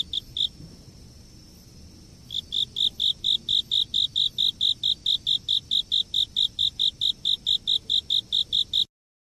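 Nature recording of autumn insects singing: a chirp repeating evenly about four or five times a second, with a fainter steady high trill behind it. The chirping stops for about two seconds shortly after the start, resumes, and the recording cuts off suddenly near the end.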